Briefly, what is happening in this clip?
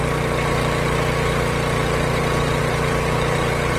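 Kohler engine of a Mi-T-M pressure washer running steadily at its governed high speed.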